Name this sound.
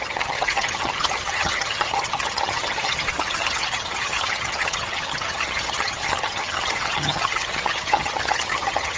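meltwater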